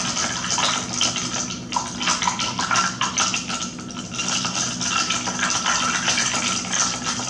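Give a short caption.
A straw stirring powdered drink mix into a glass of water.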